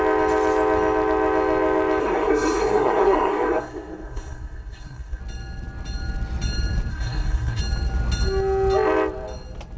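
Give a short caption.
EMD GP9 diesel locomotive's air horn, several notes sounding together, blowing the grade-crossing signal: two long blasts, a short one.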